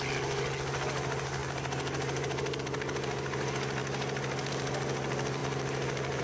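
Light two-bladed helicopter flying low, its engine and rotor running steadily with a fast, even blade beat over a fixed low hum.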